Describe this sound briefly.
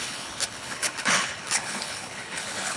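Dry bamboo and leaf litter cracking and crunching as they are handled and stepped on.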